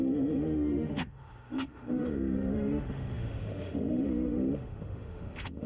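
2020 KTM 300 XC TPI two-stroke dirt bike engine in short bursts of throttle, its pitch rising and wavering in each burst and falling back between them as it picks through tight singletrack at low speed. A few sharp knocks come through, about a second in and near the end.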